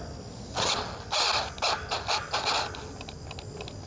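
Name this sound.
drill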